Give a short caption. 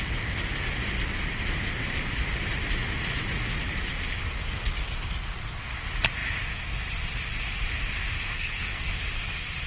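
Steady rush of wind on the microphone and water along the hull of a cabin cruiser under way, with a low rumble underneath.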